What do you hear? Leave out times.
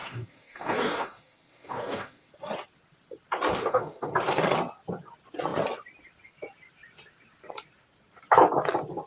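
Steady high-pitched insect chorus, with irregular thuds of oil palm fruit bunches being thrown up onto a truck's load.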